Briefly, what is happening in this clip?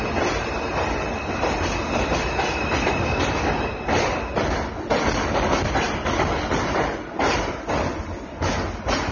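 R142 subway train pulling out and running past on elevated track, a steady rumble with wheels clacking repeatedly over rail joints.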